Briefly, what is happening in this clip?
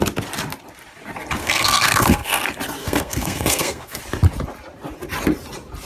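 Plastic bag wrapping crinkling and rustling in irregular bursts as polyurethane body-kit parts are pulled from their packaging and handled, with the cardboard box shifting now and then.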